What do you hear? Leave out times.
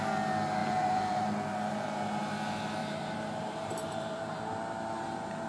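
Outboard motors of several racing boats running hard at high revs, their pitch rising and falling a few times as the boats pass and change speed.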